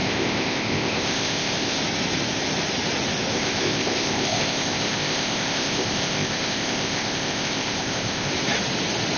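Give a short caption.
Small waterfall and rapids pouring over rock ledges: a loud, steady rush of white water.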